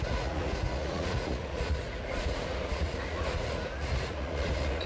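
Hot-air balloon propane burners firing for a night glow, a steady rushing noise, with faint crowd voices underneath.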